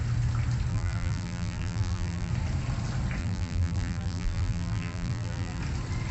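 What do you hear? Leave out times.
Steady hissing background noise over a low hum.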